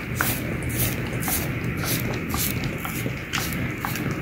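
Dog licking a bare foot: soft, wet tongue sounds repeating about twice a second, faint against a quiet background.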